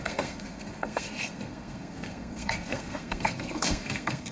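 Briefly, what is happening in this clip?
Hands working bread dough on a floured wooden board.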